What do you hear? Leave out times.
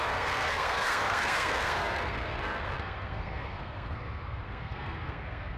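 Twin Rolls-Royce BR710 turbofans of a Bombardier Global 6000 business jet at takeoff power on the takeoff roll.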